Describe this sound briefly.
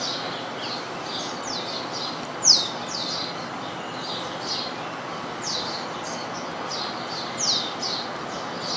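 Steady hiss of rain falling on grass and plants, with small birds chirping in quick high notes throughout. A few sharper ticks stand out.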